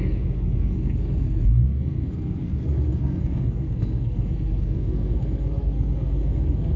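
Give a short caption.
Ford Mustang engine running at idle, a steady low rumble heard from inside the cabin.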